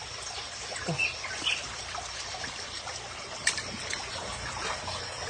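Shallow stream water trickling and lapping around a hand groping under the bank. There are a few small splashes, and a sharp click about three and a half seconds in.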